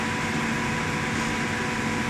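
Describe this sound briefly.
CO2 laser cutting and marking machine running as it works a sheet of two-colour PU.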